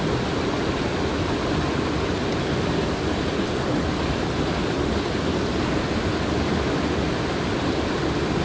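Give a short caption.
Steady rush of a mountain creek's flowing water.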